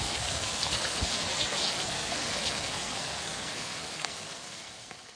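Steady splashing and trickling of water at a pond's edge, with small drips and clicks, fading out and then cutting off to silence near the end.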